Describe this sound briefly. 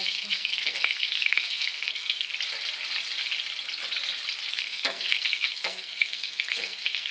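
Leftover-chapati snack pieces deep-frying in hot oil in a steel pan: a steady crackling sizzle.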